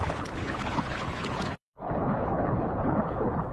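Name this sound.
water splashing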